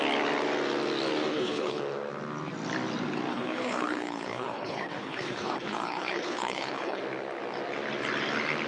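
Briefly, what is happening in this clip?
Pack of speedway motorcycles racing, their single-cylinder engines buzzing together and rising and falling in pitch as the riders go round the track.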